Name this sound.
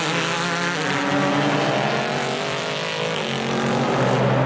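race car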